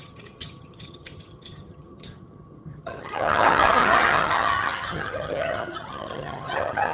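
A few light clicks, then from about three seconds in, loud chuckling laughter.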